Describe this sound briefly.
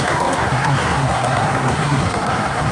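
Model train running on the layout's track: a steady faint motor hum with small scattered clicks of the wheels over the rails, under a hiss.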